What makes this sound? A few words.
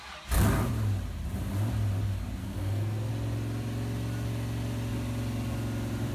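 car engine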